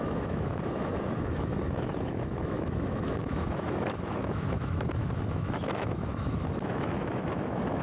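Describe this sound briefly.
Steady wind buffeting on the microphone mixed with the running noise of a Honda motorcycle being ridden along a road at speed.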